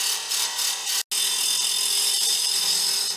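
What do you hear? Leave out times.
Wood lathe spinning a carob (algarrobo) vase blank while a hand-held turning tool cuts into it, hollowing the mouth: a rough scraping hiss of steel on wood that comes and goes in passes, with short pauses between cuts.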